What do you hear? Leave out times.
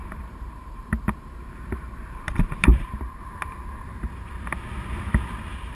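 Rushing airflow over an action camera during a tandem paraglider flight: a steady windy rush with low rumble, broken by occasional sharp clicks and knocks, a few of them in quick pairs.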